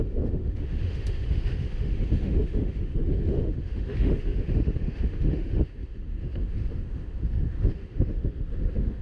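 Wind buffeting the microphone aboard a boat at sea, an uneven low rumble over the wash of the waves.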